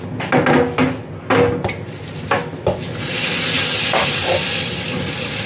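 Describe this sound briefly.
Food sizzling in a hot pan.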